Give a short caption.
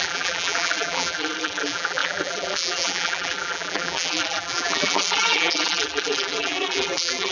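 Plastic snaps on a cloth diaper cover being worked by hand to the largest setting.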